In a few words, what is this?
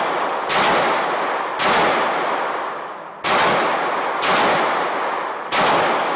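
pistol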